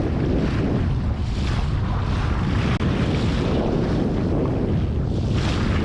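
Wind buffeting the microphone over water rushing and splashing along the hull of a Tiwal 3 inflatable sailing dinghy under way. The splashing swells and fades every second or two.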